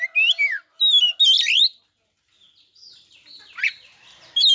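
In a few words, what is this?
magpie-robin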